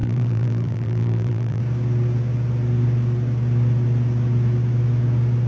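A steady low machine hum with an even hiss over it, unchanging throughout.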